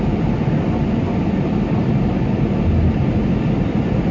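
Steady in-flight cabin noise of a Boeing 727 Super 27 jet: a loud, even rumble of engines and airflow heard from inside the passenger cabin.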